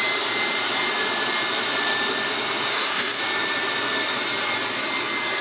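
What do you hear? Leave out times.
Twin Soloviev D-30-10V turbofan engines of an M-55 Geophysica running as the aircraft taxis: a steady jet rush with a high turbine whistle whose pitch drifts a little.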